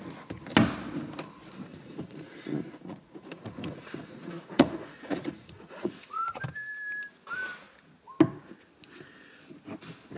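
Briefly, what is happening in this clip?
Plastic trunk sill trim panel being pulled up and worked against its lock tabs: a series of sharp plastic clicks and knocks.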